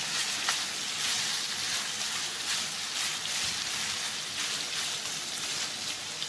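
Pork pieces sizzling steadily as they fry and brown in their own rendered fat in a nonstick pan, with light scrapes and ticks from a spatula stirring them.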